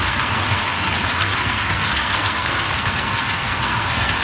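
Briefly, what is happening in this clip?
Model double-stack container cars rolling steadily past on the track: an even rolling hiss with scattered faint clicks and a faint whine underneath.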